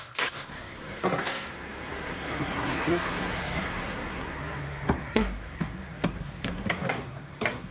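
A pneumatic nailer fires a few quick shots into the MDF box, then a steady low machine hum sets in. About four and a half seconds in come several sharp knocks and taps of hands handling the wooden box.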